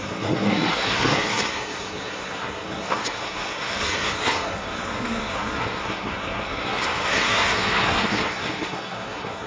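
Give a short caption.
Water rushing and splashing along the hull of a Class40 racing yacht under sail, with wind buffeting the microphone.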